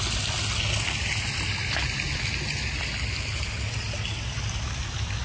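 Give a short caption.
Small backyard pond waterfall spilling over stacked stones into a koi pond: a steady trickling, splashing water sound.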